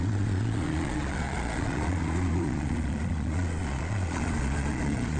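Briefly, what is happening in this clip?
Off-road 4x4's engine revving up and down under load as it struggles to climb a slope over a log, its revs surging and dropping repeatedly. It fails to get up for lack of a locked differential.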